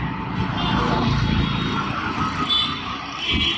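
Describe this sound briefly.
Town street traffic: a low rumble of passing vehicles with a few short, faint horn toots.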